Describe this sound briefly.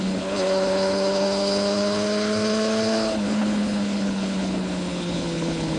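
2013 BMW S1000RR's inline-four engine through a decat aftermarket exhaust, heard from the rider's seat. It revs up hard and rolls off again and again as the bike accelerates out of bends and slows into them.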